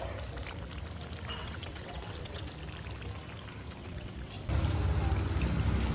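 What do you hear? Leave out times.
Chicken curry bubbling in a steel kadai over a wood fire while fried chicken pieces are tipped in and stirred.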